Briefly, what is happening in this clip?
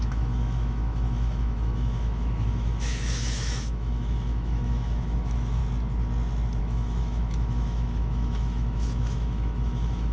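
Air-conditioning condenser unit running with a steady mechanical hum.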